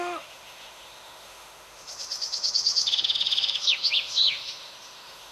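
A songbird sings one phrase: a fast run of high repeated notes, then a lower rapid trill, ending in a few quick downward-swept notes.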